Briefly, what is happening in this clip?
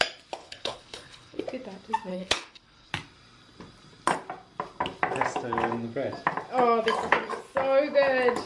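A metal fork clinking and scraping against a glass mixing bowl while a tuna mixture is stirred.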